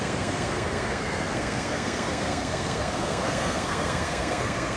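Whitewater rushing steadily through an artificial slalom course, a constant even roar of churning rapids.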